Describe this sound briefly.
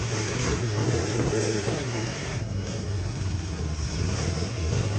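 Demolition derby car's V8 engine revving up and down over and over, heard from inside the stripped car, with a few sharp bangs along the way.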